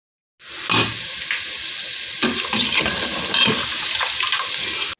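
Chin chin dough pieces deep-frying in vegetable oil in a metal pot, a steady sizzle, with a metal spoon knocking and scraping against the pot as the pieces are stirred and lifted. The loudest knock comes about a second in, and the sound cuts off suddenly near the end.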